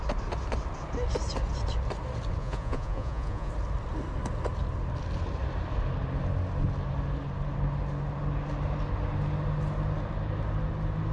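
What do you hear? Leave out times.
Wind rumbling on the microphone outdoors.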